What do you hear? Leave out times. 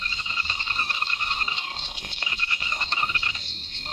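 Frogs calling in rapid pulsed trills at a few different pitches, overlapping and starting and stopping, from a small frog's inflated throat vocal sac.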